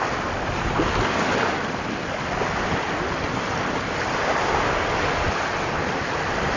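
Steady rush of wind and choppy waves on open water, with no engine or voice over it.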